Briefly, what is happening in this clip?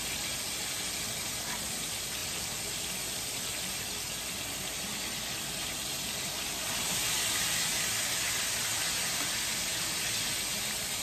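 Flour-coated cube steaks frying in hot grease in a stainless steel skillet.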